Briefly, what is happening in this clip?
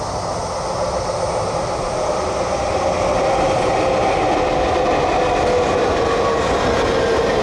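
Electric commuter train passing through the station.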